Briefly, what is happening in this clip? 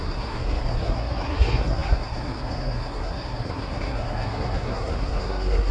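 Outdoor ambience: a steady high-pitched hiss, wind rumbling on the microphone, and a few short bird chirps spread through.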